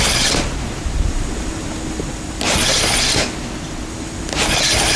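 Spinning reel being cranked in three short bursts of under a second each, with pauses of about two seconds between: the stepped retrieve of a jig.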